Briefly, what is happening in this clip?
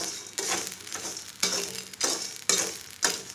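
Perforated metal ladle (jhara) stirring and scraping hot coarse salt and black chickpeas around a kadhai.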